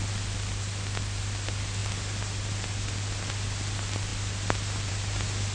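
Steady hiss and low mains-type hum of an old optical film soundtrack between narration, with two faint crackle clicks in the second half.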